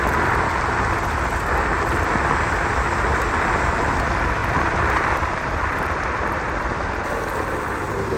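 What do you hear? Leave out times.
Dualtron Victor electric scooter riding along a street: a steady rush of wind and tyre noise.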